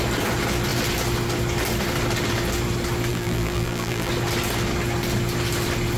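A steady low hum with faint crinkling and ticking of a plastic fish shipping bag being handled.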